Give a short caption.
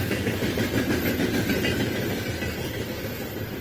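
Freight train wagons rolling past close by: a steady rumble with the wheels clattering over the rail joints, swelling and easing as the cars go by.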